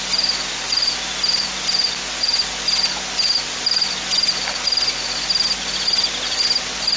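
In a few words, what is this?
cricket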